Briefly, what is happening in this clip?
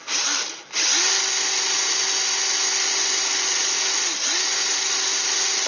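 Cordless drill/driver with a small twist bit drilling into the metal pin of a worn windshield-wiper linkage joint: a steady motor whine that rises quickly in pitch each time it starts.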